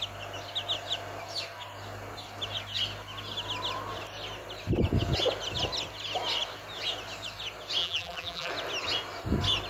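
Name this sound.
chicks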